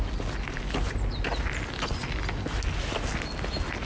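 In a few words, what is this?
footsteps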